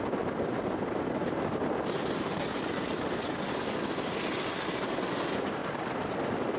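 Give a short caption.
Steam locomotive running at speed, heard from a vehicle pacing it alongside: a steady, dense rush of locomotive exhaust and running noise blended with road and wind noise.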